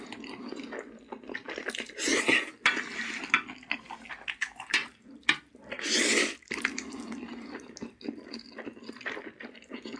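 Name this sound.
slurping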